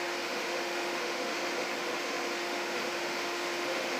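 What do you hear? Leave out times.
TIG welding arc from an HF TIG inverter welder, burning steadily: an even hiss over a steady hum. A few sharp clicks cut in.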